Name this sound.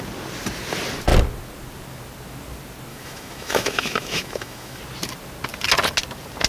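car door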